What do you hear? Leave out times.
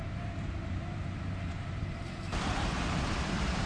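Diesel road-construction machinery (asphalt road rollers and a paver) running steadily.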